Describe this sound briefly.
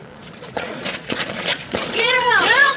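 A scuffle of scattered quick knocks and steps on pavement while a group beats someone.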